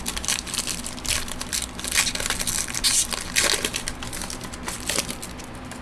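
Foil trading-card pack crinkling as it is torn open and handled, a dense run of crackles that dies away near the end.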